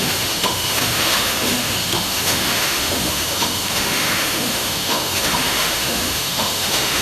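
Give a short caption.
Bobst SP 1260 E platen die-cutting press running in production: a steady hiss with a regular mechanical clatter as the machine cycles sheets through.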